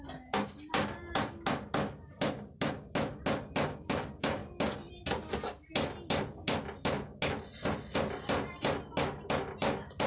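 Nails being driven into a plywood sheet with steady, hard blows, about three a second, with a short break about five seconds in; each blow rings briefly with a pitch.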